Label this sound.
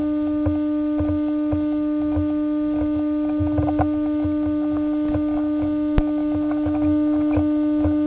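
electrical hum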